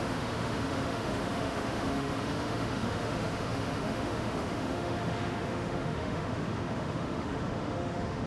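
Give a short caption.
Diesel engine of a tracked mobile plant running steadily.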